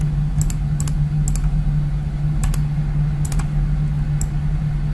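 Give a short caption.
About ten clicks from a computer mouse and keyboard at uneven intervals, over a steady low hum.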